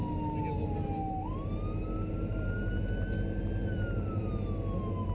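Emergency vehicle's siren wailing while responding to a fire call. The pitch climbs quickly, then falls slowly, about once every five seconds, over the steady low rumble of the vehicle driving.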